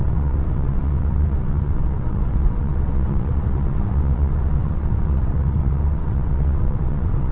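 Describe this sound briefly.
Steady road and wind noise inside the cabin of a 2023 Volkswagen ID. Buzz Cargo electric van cruising at highway speed: a constant low rumble from the tyres and the airflow.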